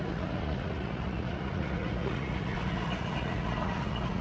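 Small farm tractor's engine running steadily while the tractor drives along, heard from on board: an even, unchanging low hum.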